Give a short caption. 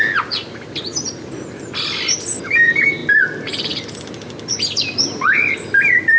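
Common blackbird singing: a steady run of whistled phrases, some rising in pitch, mixed with high twittering notes and only brief pauses.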